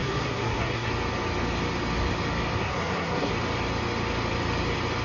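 Trane XR16 4-ton air conditioner condenser running steadily, its compressor hum and outdoor fan making an even whir. It has just started cleanly on generator power through a soft starter.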